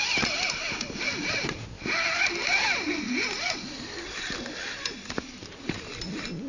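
A spinning reel and rod handled in the dark while a hooked fish is played, giving scattered clicks and knocks with one sharp knock about one and a half seconds in, over a background of frogs and insects calling.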